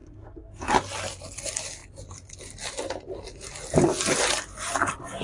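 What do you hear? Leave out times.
Black plastic parcel wrapping crinkling and tearing in irregular bursts as it is cut and pulled open with scissors.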